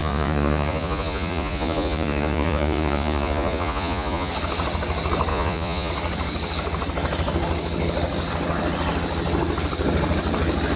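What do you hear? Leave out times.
Medical helicopter running on the helipad with its rotor turning: a fast, steady beat of the rotor blades under a high, steady turbine whine and hiss.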